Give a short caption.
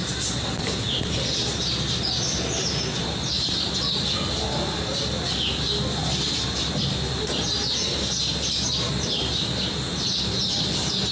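Small birds chirping in quick repeated clusters of short high notes over a faint steady hum.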